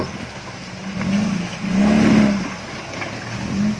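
Engine of a lifted short-wheelbase Suzuki Jimny off-roader revving in three short bursts as it climbs up out of a muddy creek bed, the middle rev the longest and loudest.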